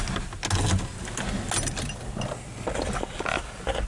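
Car keys jangling, with a string of faint clicks and rattles, as the key is put into the ignition and turned to switch on the dashboard.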